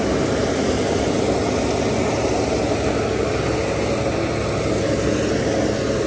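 Tractor engine working under load, driving a PTO straw reaper that chops wheat straw and blows it into a trailer: a steady, unbroken mechanical drone of engine and machine.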